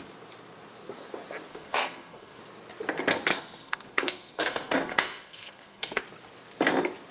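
Mini-lop rabbit crunching popcorn: irregular crisp crunches, sparse at first and coming thick from about three seconds in.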